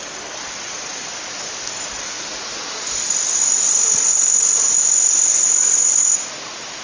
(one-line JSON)
{"title": "Lithuania, lone grasshopper", "date": "2011-08-03 18:10:00", "description": "lone grashopper at Armaliskiai mound...", "latitude": "55.66", "longitude": "25.72", "altitude": "131", "timezone": "Europe/Vilnius"}